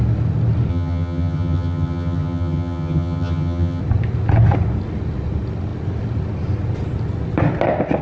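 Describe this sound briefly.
Kitchen knife chopping peeled potatoes into cubes on a wooden chopping board.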